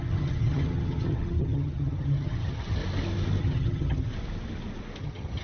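Wind buffeting the microphone over open sea, with waves sloshing against the boat's hull; the gusty rumble eases toward the end, and there is a single short knock about a second in.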